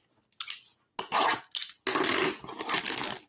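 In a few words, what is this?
cardboard box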